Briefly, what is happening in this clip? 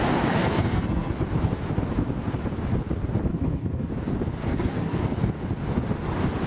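Ocean surf breaking and washing in below, mixed with wind buffeting the microphone; the wash swells louder a few times as waves come in.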